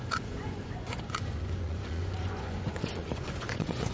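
Sharp clicks and taps of hen's eggshells being cracked and handled over a metal bowl of flour, a few scattered and then a cluster of louder ones near the end.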